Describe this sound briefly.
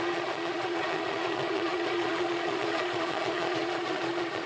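Norfolk & Western 611, a 4-8-4 steam locomotive, working hard up a grade: a rapid, even beat of exhaust chuffs.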